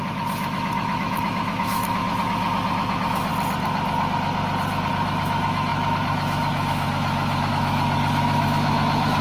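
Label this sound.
fire truck engine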